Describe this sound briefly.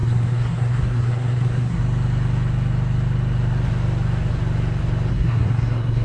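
Motorcycle engine running steadily at cruising speed, mixed with wind and road noise on the bike-mounted microphone.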